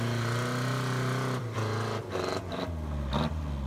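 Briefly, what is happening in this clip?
Off-road 4x4 engines revving hard, over and over, the pitch rising and falling as the wheels spin through mud and water.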